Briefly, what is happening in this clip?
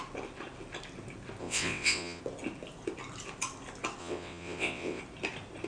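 Close-up eating sounds: wet chewing and lip smacks as lobster meat and noodles are eaten by hand, with scattered sharp clicks and taps.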